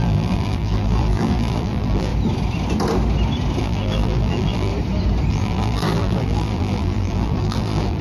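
Aircraft tow tractor running with a steady low rumble while it moves a helicopter, with a few sharp knocks, the loudest about six seconds in.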